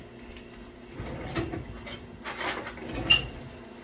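Wooden spoon stirring a pot of watery rice and ground-beef mixture, a couple of seconds of scraping and sloshing, followed by one sharp clink against the pot about three seconds in.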